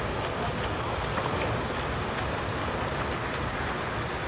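Steady rushing noise of water splashing and churning as water polo players swim and play in a pool.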